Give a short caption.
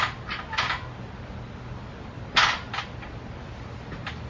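Metal ladder clanking and knocking as it is set against a tree trunk and shifted into place.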